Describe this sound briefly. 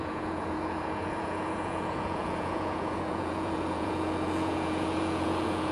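Heavily loaded truck's diesel engine pulling steadily up a steep grade, slowly growing louder.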